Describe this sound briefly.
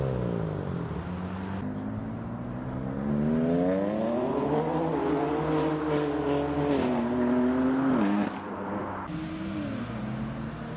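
Car engines revving hard and accelerating past, their pitch climbing and dropping over and over. The sound changes abruptly several times.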